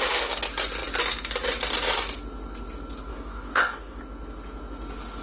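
Dry popcorn kernels clicking and rattling against the nonstick plate of a West Bend Stir Crazy popper as they are spread out by hand, stopping about two seconds in. A single sharp knock follows about three and a half seconds in.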